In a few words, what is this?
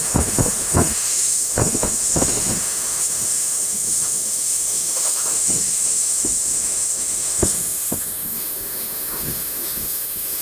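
laser cutter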